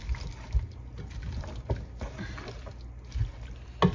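Wooden spatula stirring and tossing sautéed cabbage and pork in a nonstick pan: irregular soft knocks and scrapes against the pan, over a faint hiss of the frying.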